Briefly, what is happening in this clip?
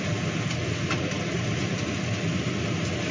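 Steady, even background hiss in a kitchen, with a few light clicks and knocks as vegetables and utensils are handled at the counter.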